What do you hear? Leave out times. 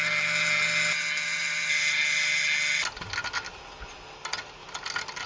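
Machine-shop sounds on a small steel part. A machine runs briefly with a high whine.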